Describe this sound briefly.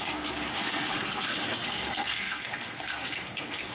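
Tofu slabs frying in hot oil in an electric nonstick frying pan: a steady, dense sizzle and crackle of bubbling oil.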